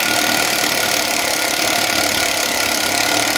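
DeWalt Atomic cordless drill running steadily at constant speed, its bit boring into a pressure-treated 6x6 timber to cut a counterbore for a bolt head.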